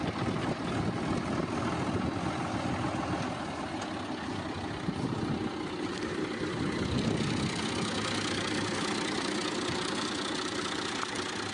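Fiat 480 tractor's diesel engine running steadily at idle.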